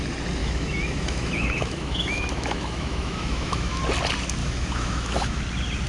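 Outdoor ambience at a pond: a steady low rumble with scattered short, high chirps and a few faint clicks.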